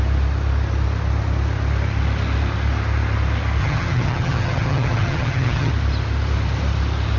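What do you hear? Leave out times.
ATR 72 twin turboprop running its engines and propellers at taxi power while taxiing: a steady low drone with a fast pulsing throb.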